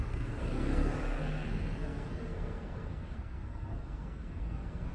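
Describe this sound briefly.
City street traffic: a steady low rumble of road vehicles.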